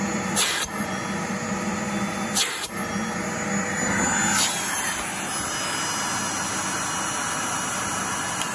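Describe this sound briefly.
Henry HVR200 vacuum cleaner running after switch-on, its motor speeding up with a rising whine and carrying high squealing tones from worn, squealy motor bearings.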